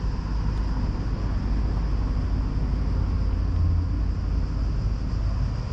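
Steady city street background noise: a low rumble of traffic with an even high hiss above it.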